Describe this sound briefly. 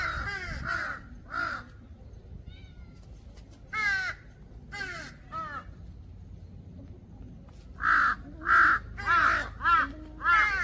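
Crows cawing over and over while they mobb a cat.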